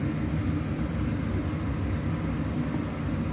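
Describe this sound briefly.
Steady low mechanical drone.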